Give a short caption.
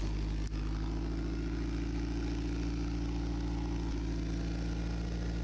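Mercruiser 470 3.7-litre four-cylinder sterndrive engine running steadily.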